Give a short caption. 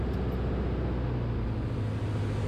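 Light single-engine airplane's piston engine and propeller droning steadily, heard from inside the cockpit.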